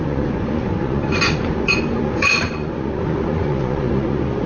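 Three light clinks of kitchenware, about half a second apart, each with a short bright ring, the third the loudest, over a steady low hum.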